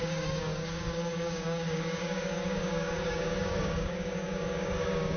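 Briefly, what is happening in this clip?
Brushless motors and propellers of a ZMR 250 racing quadcopter whining steadily, heard through the GoPro Session mounted on it. The pitch wavers up and down as the throttle changes in flight.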